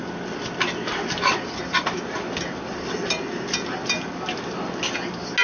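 A metal fork scraping and tapping in a cast iron skillet as it breaks up a lump of ground deer meat, with irregular sharp clicks about every half second to a second.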